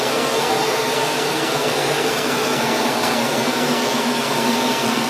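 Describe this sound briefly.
Steady machine hum with a few fixed pitches over an even hiss, unchanging throughout.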